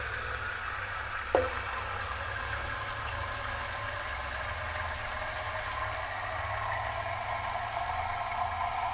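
Low-head shower tap spraying a spread of water streams into a plastic measuring jug, a steady hiss of water with a faint tone slowly rising in pitch as the jug fills. A single short click about one and a half seconds in.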